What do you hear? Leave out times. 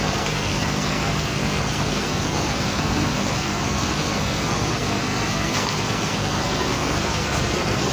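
Water churning and bubbling steadily in a crowded koi holding tank, with a faint low hum underneath.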